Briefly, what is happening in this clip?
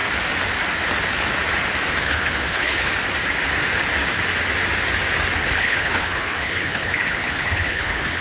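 Steady rain falling into puddles on wet pavement, an even hiss of countless small drops.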